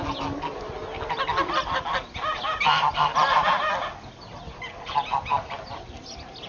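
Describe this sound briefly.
A flock of domestic geese honking, many calls overlapping and repeating throughout.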